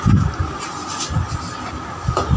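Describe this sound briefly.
Scattered light metal clinks and knocks as an aluminium karahi is covered with its lid.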